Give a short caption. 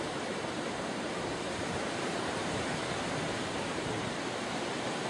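Steady, even rushing noise of ocean surf and wind at the beach.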